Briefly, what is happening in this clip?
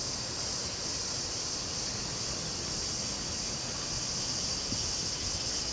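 Steady high-pitched drone of a summer insect chorus, unbroken throughout.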